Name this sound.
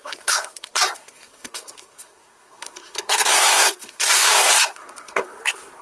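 impact wrench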